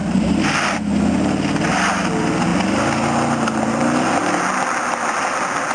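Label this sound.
car engine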